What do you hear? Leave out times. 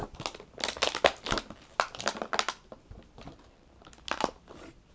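Plastic toy packaging crinkling and rustling in irregular bursts, with small clicks and scrapes, as twist ties are worked off a packaged action figure.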